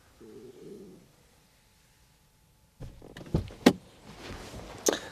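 A few sharp clicks and knocks with some rustling from someone moving at an open car door, starting after a near-silent stretch of a few seconds.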